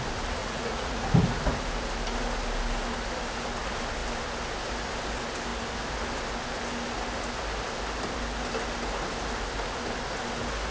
from/behind window, Mladinska, Maribor, Slovenia - rain, november
12 November 2014, ~15:00